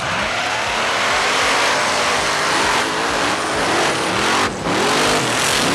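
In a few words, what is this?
race buggy engine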